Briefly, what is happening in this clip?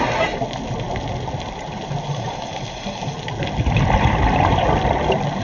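Scuba diver's regulator breathing, heard underwater.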